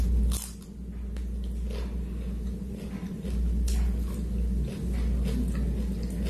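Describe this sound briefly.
Wet squishing of rice and chicken curry mixed by hand on a plate, with chewing and many short, sharp mouth clicks, over a steady low hum.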